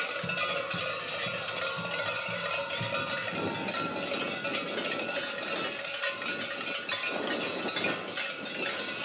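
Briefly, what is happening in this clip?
Large cowbells on a kurent's sheepskin costume clanging continuously as he walks, a dense jangle of many ringing metal tones.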